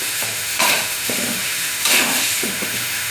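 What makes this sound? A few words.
stir-frying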